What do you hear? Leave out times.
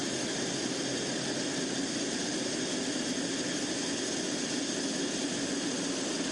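Jet engines of a Boeing 787 airliner running steadily, a continuous rush with steady whining tones.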